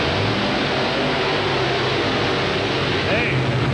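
Two monster trucks racing side by side, their engines at full throttle in a loud, steady low drone that swells about three seconds in. Near the end a commentator shouts "Hey".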